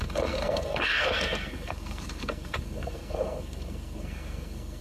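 Car engine idling in a parked car: a low, steady hum. Over it come small clicks and rustling from someone moving in the driver's seat, with a short breathy hiss about a second in.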